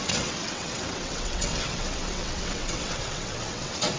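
Small zeera papri dough discs deep-frying in hot oil in a steel karahi: a steady sizzle, with a few light clicks, three times, of a wire skimmer against the pan.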